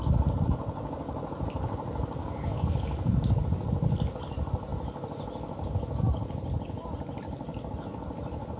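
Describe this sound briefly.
Water splashing and trickling as a person wades through a shallow reservoir.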